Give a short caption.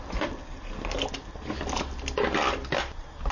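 Peeled taro pieces tipped from a plastic bowl into a pot of boiling salted water and stirred with a spoon, to blanch them.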